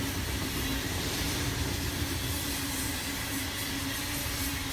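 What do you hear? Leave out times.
Union Pacific freight train passing close by: a steady rumble and clatter of hopper-car wheels on the rails.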